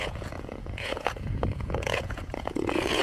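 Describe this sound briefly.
Ice skate blades scraping and gliding on frozen lake ice, stride after stride.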